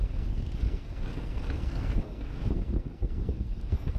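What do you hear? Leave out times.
Wind rumbling on the microphone of a mountain bike rolling fast on dirt double track, with tyre noise and short knocks and rattles as the bike runs over bumps.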